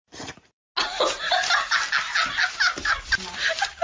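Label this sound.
laughter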